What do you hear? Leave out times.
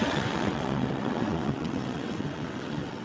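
Steady outdoor rumble of traffic and wind.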